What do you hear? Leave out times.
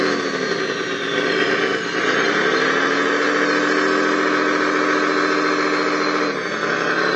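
Engine sound of a radio-controlled wheel loader running under load.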